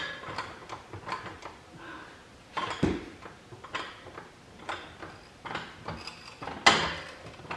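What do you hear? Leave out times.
Irregular metal clanks and knocks of steel floor jacks and tools being shifted on a concrete floor, some ringing briefly.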